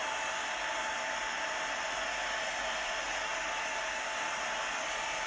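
Handheld hair dryer running steadily, a constant rush of blown air with a steady whine in it, used to dry paint on a wooden sign.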